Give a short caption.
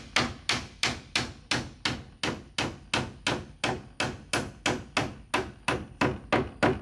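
Hand hammer driving nails into the wooden roof framing overhead.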